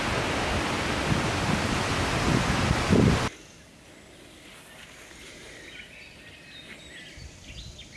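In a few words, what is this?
bird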